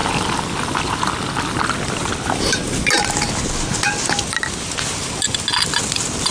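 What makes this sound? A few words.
cookware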